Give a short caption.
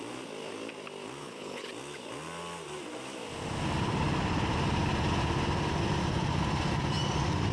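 Small single-cylinder go-kart engine heard from on board.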